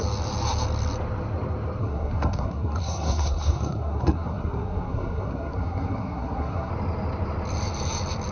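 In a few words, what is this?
fishing reel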